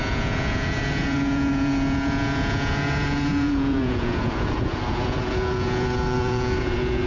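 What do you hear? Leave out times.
2003 Aprilia MX125's single-cylinder two-stroke engine heard from on board while riding. It is loud throughout.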